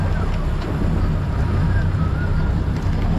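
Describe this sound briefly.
Sport-fishing boat's engines running with a steady low rumble, mixed with wind on the microphone.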